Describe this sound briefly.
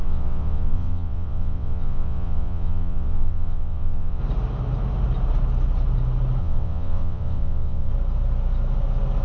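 Semi-truck's diesel engine running with a steady low drone while the truck moves slowly, heard from inside the cab.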